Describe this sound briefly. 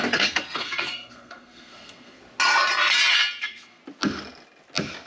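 Metal hand tools and hardware clicking and clinking against each other and the door's sheet metal as a wrench works the lock's mounting bolts inside a car door.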